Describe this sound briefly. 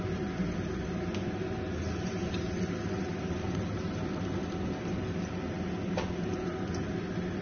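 Hot oil sizzling steadily in a frying pan as spoonfuls of mustard-flower fritter batter are dropped in to shallow-fry, over a steady low hum.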